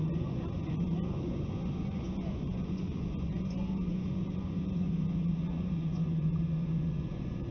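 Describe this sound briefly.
Boeing 737-800's CFM56-7B turbofan engines running at low taxi power, heard inside the cabin over the wing.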